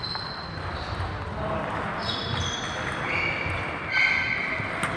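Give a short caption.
Table tennis hall ambience: scattered clicks of celluloid table tennis balls on tables and bats from several matches at once, with short high squeaks and faint voices echoing in the large sports hall.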